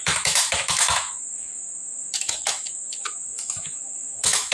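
Typing on a computer keyboard to enter a number: a quick run of keystrokes in the first second, a few scattered key presses in the middle, then another fast run near the end. A faint steady high-pitched whine runs underneath.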